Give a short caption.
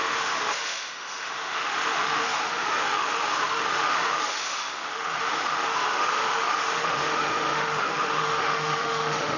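Workshop machinery running steadily.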